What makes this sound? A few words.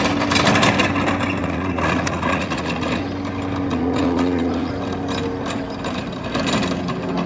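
engine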